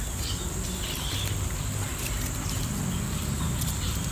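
Insects, likely crickets, chirring steadily in a high thin tone, with faint rustles and light clicks of leaves and twigs as hands work through a bonsai's branches.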